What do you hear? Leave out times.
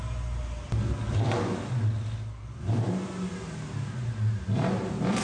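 2008 Mercedes SL550's V8 engine revved in a series of short throttle blips, its exhaust open with the mufflers cut off (straight piped).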